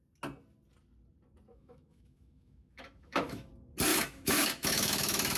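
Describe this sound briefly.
Cordless impact gun snugging down the nuts on a transmission crossmember's bolts.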